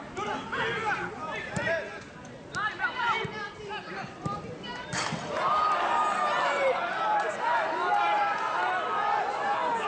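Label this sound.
voices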